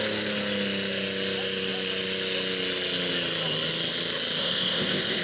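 Diesel engine of a John Deere super stock pulling tractor running hard under full load as it drags the weight-transfer sled, its pitch sagging slowly as the load builds.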